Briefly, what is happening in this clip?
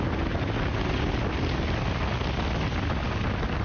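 A KTM 1290's V-twin engine running steadily at road speed with wind rushing over the microphone.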